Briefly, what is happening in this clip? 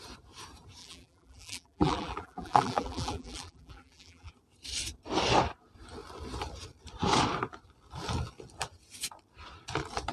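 Hands rubbing, brushing and crumbling powder-coated cement blocks in a tub of loose dry powder: soft, uneven rubbing and scraping.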